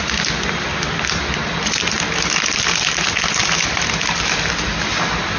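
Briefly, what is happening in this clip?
Plastic film packs crinkling and crackling irregularly as they are handled, over the steady low hum of a running horizontal flow-wrap packing machine.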